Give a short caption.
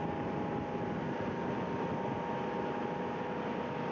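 Motorboat engine running steadily at speed while towing two water skiers, heard from aboard the boat: a constant hum with a rush of wind and water.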